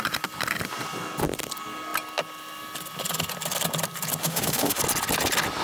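Hand tools working on wood: a run of sharp clicks and knocks, then rapid scraping or rubbing strokes in the second half.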